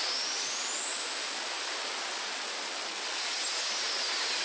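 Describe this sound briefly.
Loud, steady rushing noise from the Toyota Supra's 2JZ-GTE engine with a Garrett GT47 turbocharger running on a dyno.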